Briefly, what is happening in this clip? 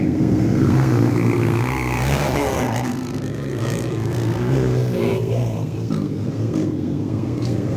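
Motocross dirt bike engines revving hard. Their pitch rises and falls again and again as the bikes accelerate out of turns and pass by.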